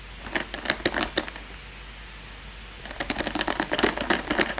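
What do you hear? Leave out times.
Zipper of a hard fibre microphone case being worked by hand: several runs of rapid ticking from the zipper teeth and pull, with pauses between them.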